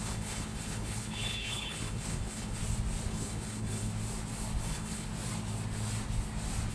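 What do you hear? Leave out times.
Blackboard eraser scrubbed briskly back and forth across a chalkboard, wiping off chalk writing in a long run of quick, regular strokes.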